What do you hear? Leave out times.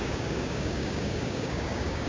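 Fast-flowing mountain stream rushing steadily.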